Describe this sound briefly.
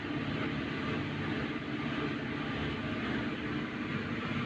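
Steady, loud hum and whine of a WAG-7 electric locomotive's on-board machinery running, heard from inside its cab.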